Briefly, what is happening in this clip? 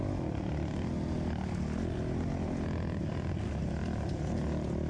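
Dirt bike engine running continuously under way on a trail, heard from on board the bike, loud and steady with small rises and falls in engine speed.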